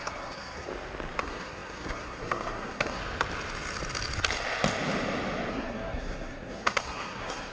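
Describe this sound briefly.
Ice hockey skates carving and scraping across the ice, a rushing hiss that swells and fades with each stride and turn, broken by sharp clacks of the stick on the puck and ice.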